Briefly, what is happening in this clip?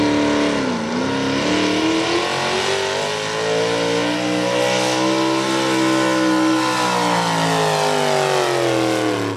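Hot rod V8 pulling tractor, a Farmall with a Ford V8 and open straight exhaust stacks, running hard under load while it drags a weight-transfer sled.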